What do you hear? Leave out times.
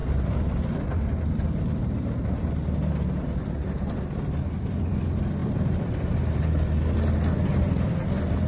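A vehicle driving through deep floodwater: a steady low engine rumble mixed with the rush and splash of water churned up around it.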